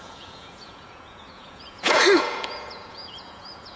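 A single sharp crack of a tennis racket striking the ball on a serve about two seconds in, followed by a short vocal sound. Faint bird chirps are heard throughout.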